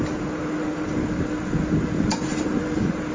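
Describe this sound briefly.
A plastic spatula clicking and scraping against a non-stick wok as sauce simmers and enoki mushrooms are stirred in, over a steady hum.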